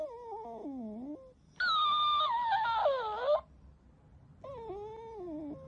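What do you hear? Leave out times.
Dog whining in four long, wavering calls that slide down in pitch, with short gaps between them.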